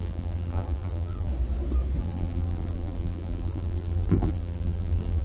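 Steady low hum with a few light clicks and taps as the small plastic parts of a neckband earbud are handled and glued.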